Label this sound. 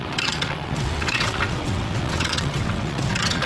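ratchet wrench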